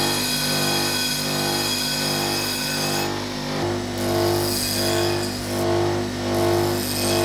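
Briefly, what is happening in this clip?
A few metal knocks as a steel piece is handled in a bench vise.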